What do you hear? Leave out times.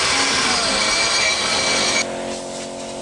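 Angle grinder grinding old cement render off brick infill panels, a harsh scraping noise over a motor whine that sags and recovers in pitch as the disc bites and eases off.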